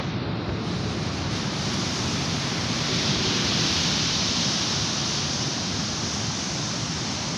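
Surf breaking and washing up a sandy beach: a steady rush of waves that swells to its loudest about halfway through, then eases.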